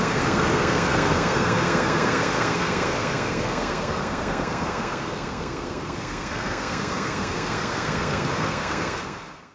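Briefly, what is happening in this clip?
Steady rush of sea surf churning and washing through shallow water.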